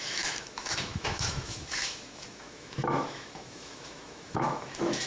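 Wooden pepper mill being twisted by hand, a series of short grinding rasps about twice a second, then two louder short sounds in the second half.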